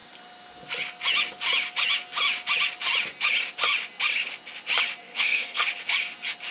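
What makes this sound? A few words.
servo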